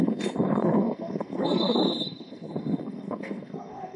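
Referee's whistle, one short blast a little under two seconds in, signalling that the free kick can be taken, over players shouting on the pitch.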